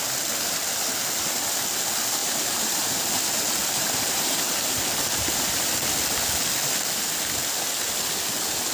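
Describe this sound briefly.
Garden fountain jets spraying and splashing down into an ornamental pool.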